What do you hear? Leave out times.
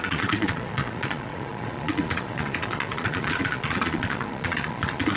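Typing on a computer keyboard.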